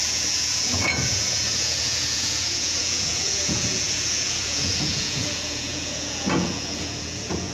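Steady hiss with a few short knocks from rear-axle parts being handled: one sharp knock about half a second in, a few duller thumps midway, and two more near the end as the axle shaft is slid into the axle housing.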